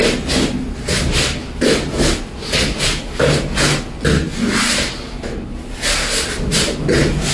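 Swishes of a long staff swung and spun through the air, mixed with bare feet stepping and sliding on foam mats, in an irregular run of short sounds a few times a second.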